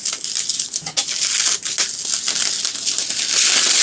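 Thin plastic film being peeled off cured epoxy on a fiberglass boat hull repair, crinkling and crackling in a run of small snaps, loudest near the end.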